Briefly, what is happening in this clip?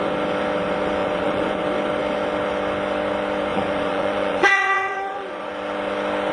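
Steady hum of a Hitachi Electric Railway electric train standing at the platform, a few fixed tones over a constant whirr.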